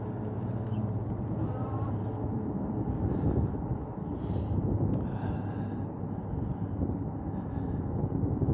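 Steady rush of wind on the microphone with tyre and drive noise from an Eahora Juliet electric bike riding on throttle along a paved street.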